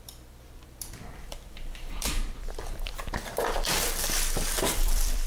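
Trading-card box packaging being handled and opened: cardboard and plastic rustling and scraping with a few light clicks. It starts faintly about one and a half seconds in and is loudest in the second half.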